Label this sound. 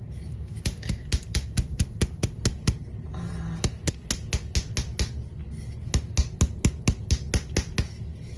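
clicking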